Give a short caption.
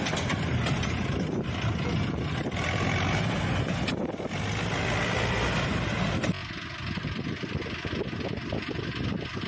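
Sonalika DI 750 III tractor's diesel engine running hard, hauling a loaded trailer through deep sand. The sound is steady and loud.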